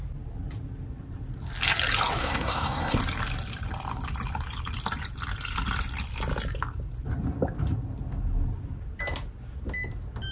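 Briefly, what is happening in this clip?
Chunks of purple sweet potato knocking as they drop off a plastic cutting board into a plastic colander.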